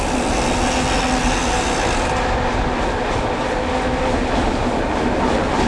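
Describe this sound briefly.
Riding noise from a moving bicycle: wind rumbling on the camera microphone, with a steady humming drone at a constant pitch, typical of gravel tyres rolling on tarmac at an even speed.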